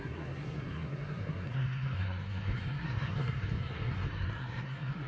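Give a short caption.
Chevrolet Silverado pickup's engine running.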